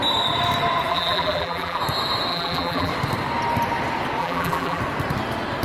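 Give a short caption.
Busy volleyball tournament hall: a steady din of many voices and volleyballs being hit and bounced on the surrounding courts.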